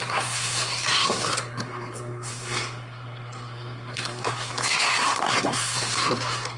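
Thick paper pages of a coloring book being turned and handled: soft rustles and light ticks, with a louder page rustle about five seconds in.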